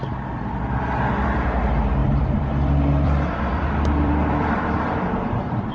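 A motor vehicle passing by: its noise swells about one and a half seconds in, peaks, and fades near the end over a steady low hum. There is a single light click about four seconds in.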